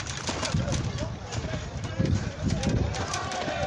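Footsteps on a brick-paved street, short clicks and thuds in quick succession, with indistinct voices in the background.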